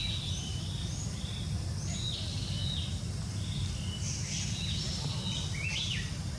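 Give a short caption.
Forest ambience: birds chirping in short, repeated calls over a steady low rumble and a steady high hum, with a few sharp clicks.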